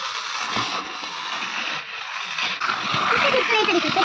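Battery-powered toy train running round a circular plastic track with a steady rattling whir. A child's voice comes in near the end.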